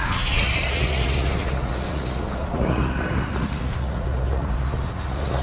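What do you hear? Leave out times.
Fishing boat's engine running steadily at sea.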